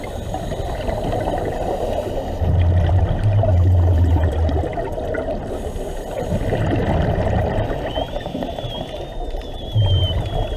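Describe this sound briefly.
Underwater sound of a scuba dive heard through a camera housing: a steady hiss of water with rumbling swells of regulator exhaust bubbles.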